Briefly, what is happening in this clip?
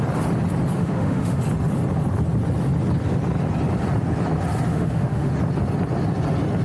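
Street luge wheels rolling fast on asphalt, a steady rumble, mixed with wind rushing over the microphone.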